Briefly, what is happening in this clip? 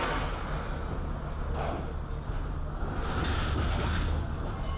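Steady low mechanical hum inside an empty refrigerated trailer, broken by a series of loud, noisy bursts.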